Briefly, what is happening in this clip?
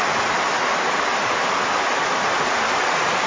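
Very heavy rain pouring down in a cloudburst: a dense, steady hiss that does not let up.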